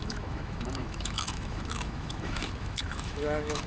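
Biting and chewing into crispy pata, deep-fried pork leg with crackling skin: a run of short, crisp crunches, with one sharper crunch about three seconds in.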